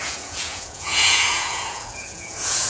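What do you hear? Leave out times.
A woman breathing audibly in and out as she moves through yoga poses.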